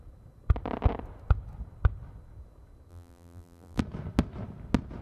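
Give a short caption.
Aerial firework shells bursting overhead.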